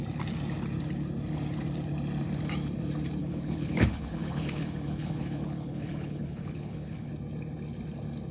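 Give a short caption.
Jet ski engine running steadily as the craft pulls away across the water, its hum slowly fading.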